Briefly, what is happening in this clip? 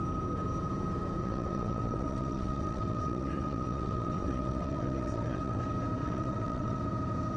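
Bell 206B JetRanger III helicopter heard from inside the cockpit: the Allison 250 turbine's steady whine over the low, fast thrum of the rotor.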